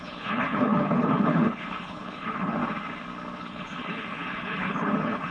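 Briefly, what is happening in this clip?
A restored 1936 Silvertone 4569 tube radio playing an AM broadcast-band station through its speaker: indistinct broadcast voices over a steady hiss of background noise.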